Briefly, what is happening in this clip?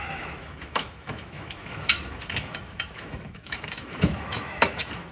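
Scattered metallic clinks and knocks as steel plow-mount brackets and bolts are handled and fitted under the front of a UTV.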